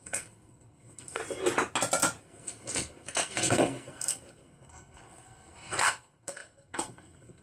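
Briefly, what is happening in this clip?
Screwdriver prying and scraping around the rim of a stainless steel bowl to free a hardened polyurethane resin casting: irregular metallic scrapes and sharp clicks as pieces of resin flash break away.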